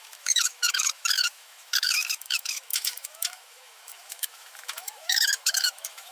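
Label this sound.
metal tools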